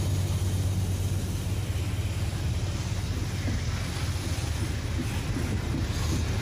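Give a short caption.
Diesel locomotive horn on a Norfolk Southern coal train, sounding for a grade crossing.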